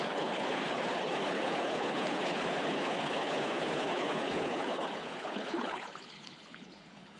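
River water flowing hard: a loud, steady rush that drops to a much quieter flow about two-thirds of the way through, with a few light clicks just before the drop.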